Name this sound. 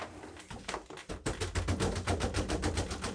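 plant pot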